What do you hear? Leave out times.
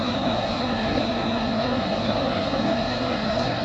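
Yanmar YH850 tracked combine harvester running steadily, its diesel engine hum carrying a steady whine.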